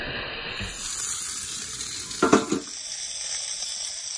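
Chicken wings sizzling over hot charcoal on a cast iron Lodge Sportsman's Grill, with a short loud clatter about two and a half seconds in.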